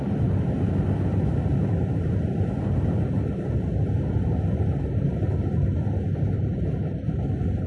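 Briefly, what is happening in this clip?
Steady low rumble of tyre and engine noise heard from inside a vehicle cruising at highway speed.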